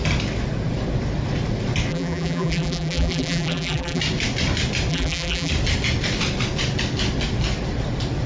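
A Stampin' Blends alcohol marker scratching over card stock in a run of rapid, even back-and-forth strokes, colouring in a stamped image, after a couple of single ticks.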